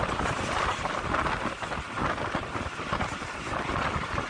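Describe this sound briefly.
Awam Express passenger train running at speed, heard from an open coach door: a steady rushing noise of wheels on the rails and wind streaming past, with many small knocks from the track.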